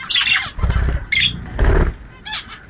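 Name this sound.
parrot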